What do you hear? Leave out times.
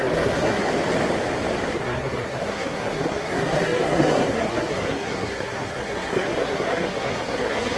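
Sea waves washing in and breaking over the rocks at the waterline.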